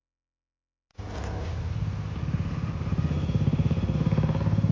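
About a second of silence, then a small engine starts being heard abruptly, running steadily with a rapid low pulsing, like a motorcycle idling close by.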